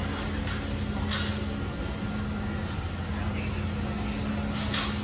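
A steady low mechanical hum, with two brief noises about one and a half seconds in and near the end.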